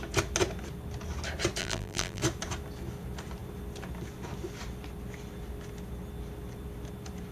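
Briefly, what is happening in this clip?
Canon BG-E9 battery grip being screwed onto a Canon 60D by its thumbwheel.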